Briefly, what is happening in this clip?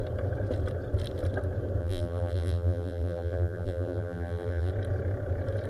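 Steady low rumble and road noise from the moving vehicle carrying the camera, with scattered light clicks and rattles.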